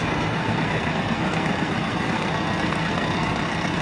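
A vehicle's diesel engine idling steadily, a low even hum with no change in speed.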